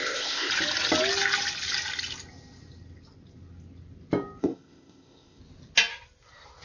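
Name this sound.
pouring water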